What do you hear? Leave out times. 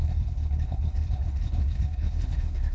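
A 1989 Mustang GT's 331 cubic inch stroker small-block Ford V8 idling steadily and loudly on a cold engine, heard from the rear of the car near the exhaust, with a deep, even rumble.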